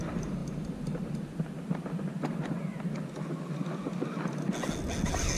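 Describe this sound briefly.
Daiwa spinning reel being cranked on a lure retrieve: rapid rhythmic clicking and ticking from the turning rotor and handle, over handling rumble.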